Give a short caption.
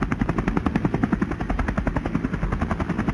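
Helicopter rotor chopping in a fast, even beat over an engine drone.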